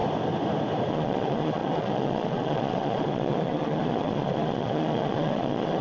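Steady, even rushing rumble with no distinct events or changes.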